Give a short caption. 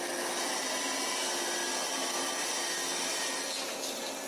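Shinano Railway 115 series electric train at a platform, its onboard electrical equipment humming steadily.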